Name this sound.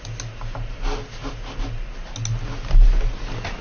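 card pack wrapper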